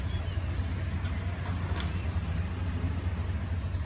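Low, steady rumble of an idling vehicle engine, with one sharp click about halfway through.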